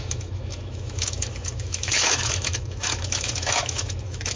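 Crinkling and rustling of foil Yu-Gi-Oh booster packs and cards being handled, in two short bursts about two seconds in and near four seconds, with faint light clicks between.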